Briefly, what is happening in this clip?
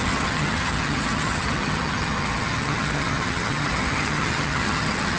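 Diesel engines of a convoy of garbage trucks pulling out onto a road, blended with steady city traffic noise.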